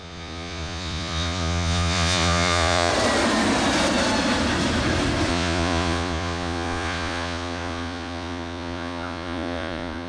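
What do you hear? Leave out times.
Airbus A320neo's Pratt & Whitney PW1100G geared turbofan engines at takeoff thrust.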